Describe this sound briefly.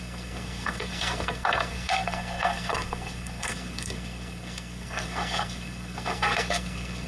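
Hands handling the plastic model hull and bundles of thin wires: irregular clicks, taps and short rustles.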